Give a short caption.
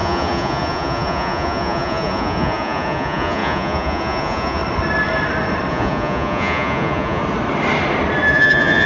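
Metro train pulling into an underground station and braking to a stop.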